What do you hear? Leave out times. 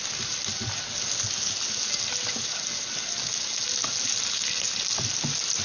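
Flour-dredged small bream (silver bream) frying in oil in a large aluminium pan over a campfire.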